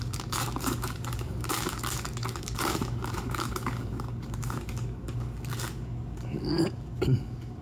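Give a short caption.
Foil trading-card pack wrapper being torn open and crinkled by hand: a run of sharp crackles and rips.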